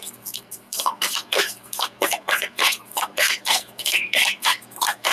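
A deck of tarot cards being shuffled overhand by hand: a quick, irregular run of short card slaps and flicks, about three or four a second.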